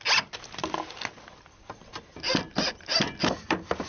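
Irregular knocks and light clatter as a coop pop-door frame and its thin aluminium sliding door are handled and fitted against a wooden wall. The knocks are scattered at first and come thick and fast in the second half.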